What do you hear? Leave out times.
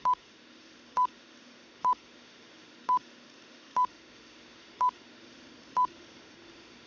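Film-leader countdown beeps.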